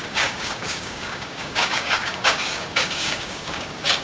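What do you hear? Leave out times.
Sheet of paper rustling and rubbing as it is handled and creased by hand, in short irregular scratchy strokes.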